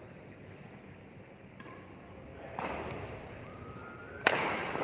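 Badminton racket strings hitting a shuttlecock: one sharp hit about two and a half seconds in, then a much louder, sharp overhead smash crack near the end that rings on in the hall.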